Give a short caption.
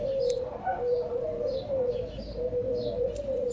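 Birdsong.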